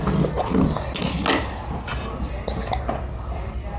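Plastic slime tubs handled on a counter: a lid pressed and pulled off and containers knocked, giving several sharp clicks and knocks in the first two seconds, then quieter rustling.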